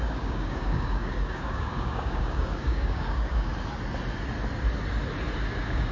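Steady outdoor street noise: a low rumble of traffic with no single event standing out.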